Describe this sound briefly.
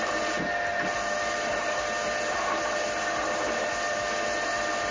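Wire-feed (MIG) welder arc running steadily on thick steel at about 21 volts, a continuous crackling hiss that stops briefly several times between weld beads.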